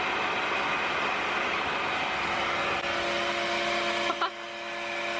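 Revair reverse hair dryer running: a steady rush of suction air over a constant motor hum as a section of wet curly hair is held drawn into the nozzle. About four and a half seconds in there is a brief knock, and the sound then drops slightly.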